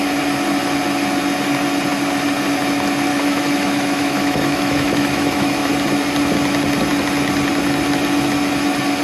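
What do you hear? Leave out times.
Stand mixer motor running steadily, whipping eggs and sugar, with an even hum.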